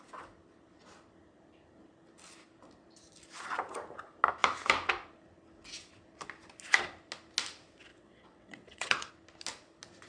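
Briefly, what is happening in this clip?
Sheets of paper calendar rustling and sliding on a wooden table as they are picked up, sorted and laid into a wooden hanger: short irregular swishes with light taps between.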